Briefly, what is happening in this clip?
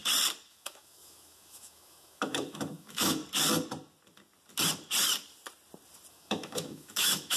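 Cordless impact driver backing out loose screws from a door hinge's stripped holes, run in about five short bursts with pauses between them.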